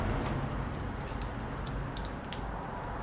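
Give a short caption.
Irregular light metallic clicks and ticks of a hand tool working the bolt and nut of a motorcycle exhaust hanger bracket.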